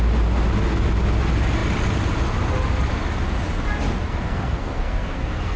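Busy city street traffic: engines of passing and waiting vehicles and auto-rickshaws, with a low engine rumble that is heaviest at first and eases after a second or two.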